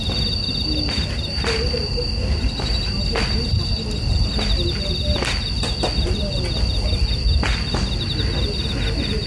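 Crickets calling: one steady high-pitched trill with a second, rapidly pulsing trill just below it, with a few sharp clicks.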